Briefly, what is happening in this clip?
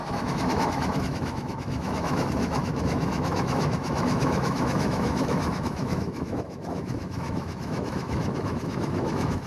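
Steam traction engine driving along near flat out, its exhaust beating fast and evenly.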